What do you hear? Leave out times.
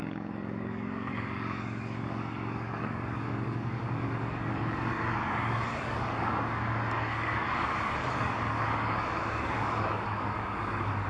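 Steady low engine drone throughout.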